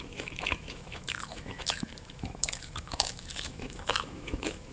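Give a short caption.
Close-miked chewing of pizza: wet mouth clicks and soft crunches at irregular intervals.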